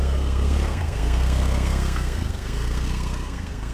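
Motorcycle engine idling steadily over a constant rushing noise.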